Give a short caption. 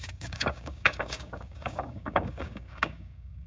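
Glossy paper promotional cards being handled and flipped over: a few light clicks.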